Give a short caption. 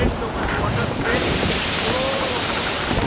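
Strong wind and heavy sea: a loud, steady rush of wind and breaking waves.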